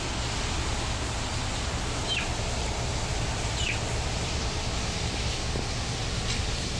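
A bird chirping: three short, high chirps that slide downward, over a steady low background rumble.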